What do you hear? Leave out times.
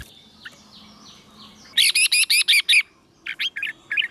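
Red-whiskered bulbul singing.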